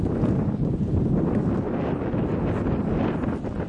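Wind buffeting the camera's microphone: a loud, rough, continuous rumble.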